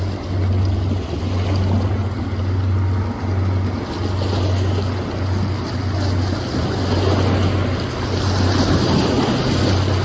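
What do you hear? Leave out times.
Outboard-motor fishing boats passing at speed, their engines running over the rush of spray and surf, with a steady low rumble throughout.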